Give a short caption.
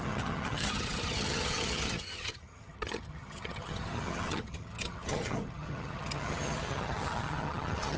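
Power driver with a half-inch socket spinning out the underbody shield bolts of a Ford Maverick, running in long bursts with short pauses between bolts.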